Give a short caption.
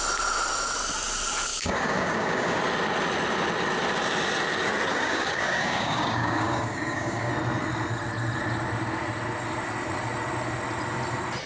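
Propane gas torch roaring as it fires a tandoor, the steady roar cutting in and out at edits.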